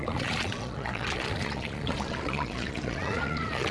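Pool water splashing and lapping as a child swims close by, her arms paddling through the surface in a run of small, uneven splashes.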